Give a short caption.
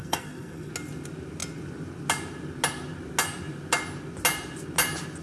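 Hand hammer striking a glowing steel bar on an anvil.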